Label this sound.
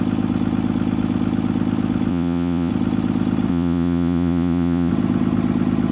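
diesel engine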